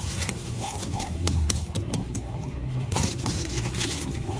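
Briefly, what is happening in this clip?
Flower-bed cleanup work.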